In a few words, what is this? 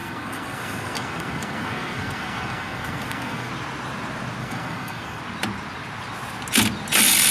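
power tool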